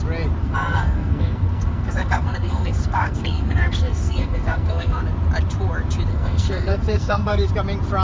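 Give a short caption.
Steady low road and engine drone inside the cabin of a Chevrolet moving at highway speed, under continuous conversation.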